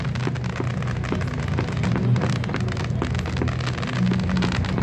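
Fireworks crackling densely as volleys of white comets with crackling tails rise, a rapid, rain-like patter of many small pops. A steady low drone runs underneath.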